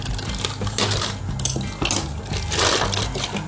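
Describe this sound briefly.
Clear plastic parts bag crinkling and rustling as it is pulled open around a black hard-plastic motorcycle cover, with sharp clicks and knocks of the plastic.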